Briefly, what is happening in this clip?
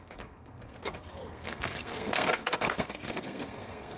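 Skateboard on a curb and rough asphalt.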